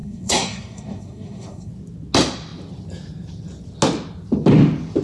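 A baseball smacking against the wall and popping into a leather catcher's mitt: five sharp knocks, two spaced out, then three in quicker succession near the end, the loudest about two-thirds of the way in.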